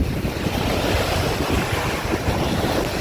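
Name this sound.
surf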